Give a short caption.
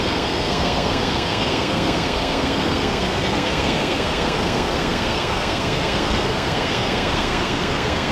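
Steady outdoor background noise: an even rushing hiss with no distinct events.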